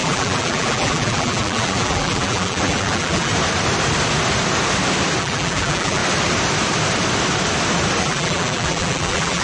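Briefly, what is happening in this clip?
Kuang Si Falls cascading over low limestone ledges into pools: a steady rushing of water.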